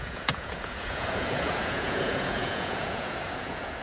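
Small waves washing up a sandy beach: the wash swells about half a second in and fades away over the next few seconds. A single sharp click comes just before.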